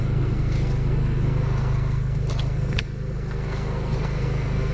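Pickup truck engine idling steadily, with a few sharp clicks and knocks on top.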